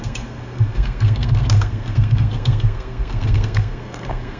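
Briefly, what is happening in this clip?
Typing on a computer keyboard: irregular bursts of quick keystrokes as a word is typed in.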